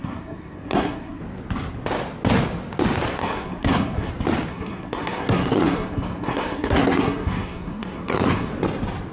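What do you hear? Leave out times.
Fireworks going off.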